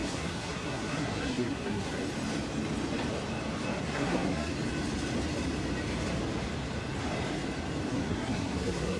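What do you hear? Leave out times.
Steel wheels of autorack freight cars rumbling and clacking steadily over the rails as the train rolls past.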